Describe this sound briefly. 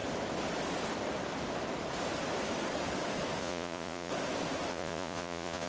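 Rushing water of river rapids.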